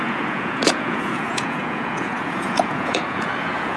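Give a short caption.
Steady background hiss with a few short, sharp clicks.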